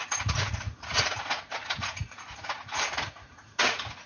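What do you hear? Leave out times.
Metal hand tools clinking and rattling in short irregular bursts.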